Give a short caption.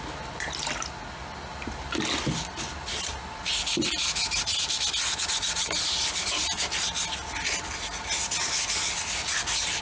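A wooden saw handle being rubbed briskly by hand with an oily rag, a quiet rapid scrubbing of cloth on wood as boiled linseed oil is worked into the bare timber. A few light knocks come first, as the handle is handled on the bench.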